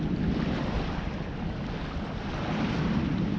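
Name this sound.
wind and waves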